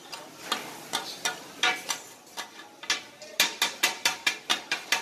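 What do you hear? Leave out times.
Two flat steel chopping blades striking a large metal griddle as offal is chopped for kata-kat.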